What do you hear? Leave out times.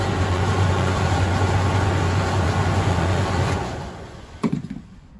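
Hotpoint Aquarius TCM580 condenser tumble dryer running with its door open, a steady motor hum with the drum turning on its newly fitted drive belt: a test run after the repair.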